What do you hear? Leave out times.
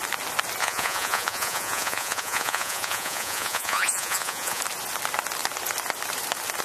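Steady rain falling, with many separate drops pattering close by.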